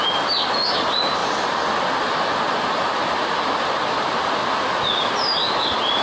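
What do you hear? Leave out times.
Steady rushing of a distant waterfall.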